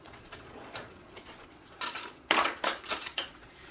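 A spoon clinking and knocking against the stainless steel saucepan as tomato sauce is spooned over the fish. There are several quick clinks starting about halfway through.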